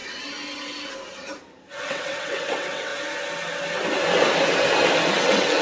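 Robot vacuum running in a heap of Rice Krispies cereal: a steady mechanical whir that starts after a brief drop about one and a half seconds in and grows louder about three and a half seconds in.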